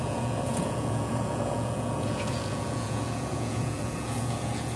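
Steady mechanical hum of an HVAC unit running, a constant low drone with a few faint steady tones above it.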